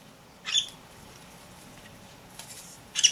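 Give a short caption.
Cockatiel giving short, sharp chirps.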